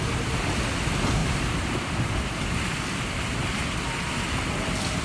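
Steady noise of a seaside storm: heavy rain and wind, with surf from the rough sea.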